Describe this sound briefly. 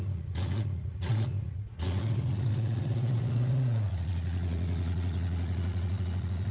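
383 stroker small-block Chevy V8 in a mud truck, running on seven cylinders with one cylinder dead from a spark fault.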